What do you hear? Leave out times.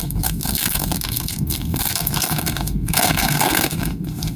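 A foil trading-card pack wrapper being torn open and crinkled in the hands.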